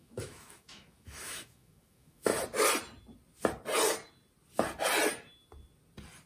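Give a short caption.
Chef's knife cutting floured lavash dough into pieces on a wooden cutting board: a run of short scraping strokes as the blade passes through the dough and drags across the board.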